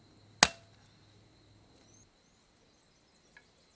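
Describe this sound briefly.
Scattered light knocks and clicks.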